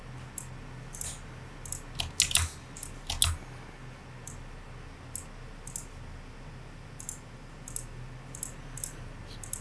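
Computer mouse clicking again and again, in irregular single clicks as objects are picked one after another. The loudest clicks come about two and a half and three and a half seconds in. A steady low hum runs underneath.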